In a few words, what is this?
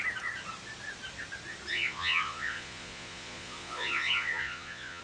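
chicken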